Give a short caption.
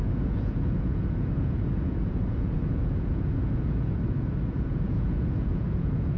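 Boeing 737-800 cabin on final approach: a steady low rumble of engines and airflow with faint steady whining tones.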